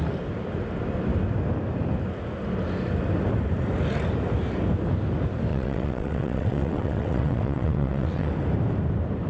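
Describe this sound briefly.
Motorcycle ride heard from the rider's own bike: a steady engine drone mixed with wind and road noise.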